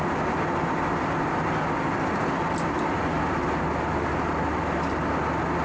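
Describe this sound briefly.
Steady cabin noise of an Airbus A320 in flight, heard from a window seat: the rush of air and the drone of its IAE V2500 turbofan engines, with a steady whine over a low hum.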